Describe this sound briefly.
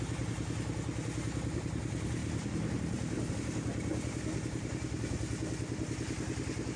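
Mini stone crusher plant running: a Dongfeng diesel engine chugging steadily with a rapid even beat, under the clatter of stone being crushed and carried through the screen and conveyor.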